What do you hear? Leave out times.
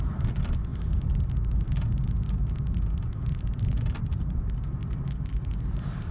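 Steady low rumble of a moving car, road and engine noise with scattered faint clicks.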